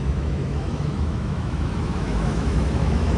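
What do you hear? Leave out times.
Street traffic: motorcycles and a car passing close by, over a steady low rumble.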